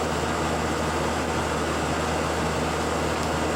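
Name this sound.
machine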